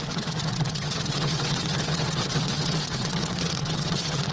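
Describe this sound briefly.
Large hailstones hitting the car's roof, windshield and body in a dense, steady rattle, heard from inside the cabin while driving.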